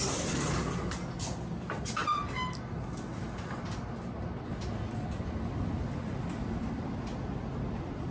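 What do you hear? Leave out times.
Outdoor glass elevator car running up its shaft: a steady low hum and rumble of the ride.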